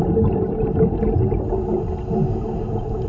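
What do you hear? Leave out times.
Underwater drone of a boat's engine running steadily, with occasional hissing bursts of a scuba diver's exhaled regulator bubbles.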